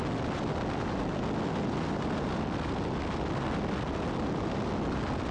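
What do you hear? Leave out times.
Steady low rumble of wind and road noise at highway speed, heard by a camera moving alongside traffic, with no distinct engine note or separate events.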